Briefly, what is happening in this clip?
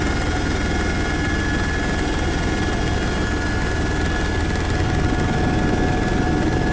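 Helicopter in flight heard from inside its cabin: steady engine and rotor noise with a constant high whine over it.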